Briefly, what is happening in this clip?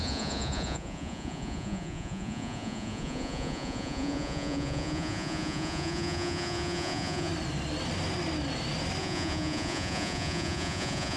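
Mitsubishi Canter light dump truck's diesel engine pulling under load as it comes up the road and passes.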